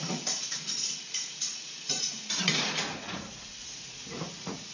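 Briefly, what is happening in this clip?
Ceramic plates, bowls and cups clattering and clinking against each other and the stainless steel sink as dishes are washed by hand and stacked, in irregular bursts, over a steady low hiss.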